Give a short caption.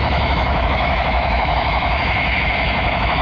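HO-scale model train wheels rolling steadily along the track, heard through a camera riding on the pushed flatcar.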